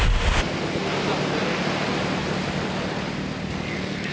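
Wind buffeting the microphone for about a second, then, after a sudden change, a steady wash of small surf breaking on a sandy beach with wind noise.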